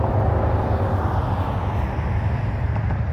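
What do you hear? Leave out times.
Distant vehicle noise: a steady low rumble.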